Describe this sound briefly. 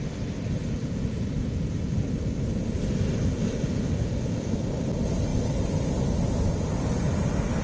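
Shorebreak surf.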